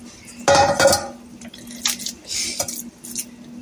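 Raw ground-beef meatloaf mixture being tipped from a bowl and pressed into a metal loaf pan, with one louder, brief sound about a second in and soft handling noises after, over a steady low hum.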